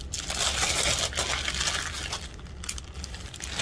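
Crinkling and rustling of items being handled on a table, louder in the first two seconds, with a few small clicks, as jewelry pieces are set down and picked up.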